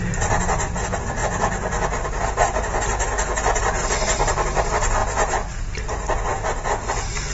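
Faber-Castell Pitt pastel pencil scratching on paper in quick, short strokes while an area is filled in with gray, with a brief break about six seconds in.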